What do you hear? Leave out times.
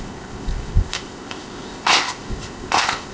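Hard plastic capsule egg being handled and its sealing sticker picked at and peeled: several sharp plastic clicks.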